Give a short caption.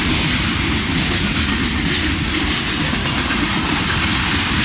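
Freight cars of a mixed freight train rolling past at speed close by: loud, steady steel-wheel-on-rail noise that holds without letup as car after car goes by.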